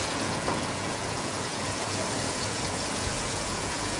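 Chicken and masala sizzling steadily in oil in a steel kadai as the masala is fried down (bhuna) until the oil separates, with a wooden spatula scraping the pan once or twice in the first second.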